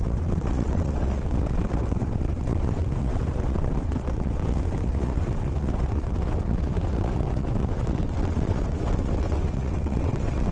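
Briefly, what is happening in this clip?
Steady, loud wind rushing over the microphone of a BMW C-Evolution electric scooter riding at about 85 km/h, with no engine note beneath it because the scooter is electric.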